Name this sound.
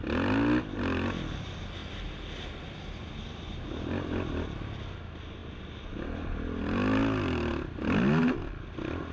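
race engine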